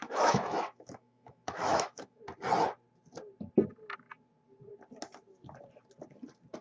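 Cardboard trading-card boxes being handled and opened by hand. There are three short scratchy noises of about half a second each in the first three seconds, then a sharp click, then light rustles and taps.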